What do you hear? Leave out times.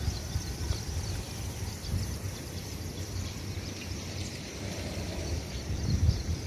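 Outdoor morning ambience: a breeze rumbling on the microphone, with faint bird chirps.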